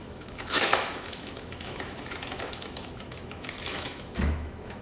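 Paper and plastic packaging crinkling and rustling as an instruction sheet is taken from its plastic bag and unfolded by hand: a steady patter of small crackles, a louder crackle about half a second in, and a soft low thump late on.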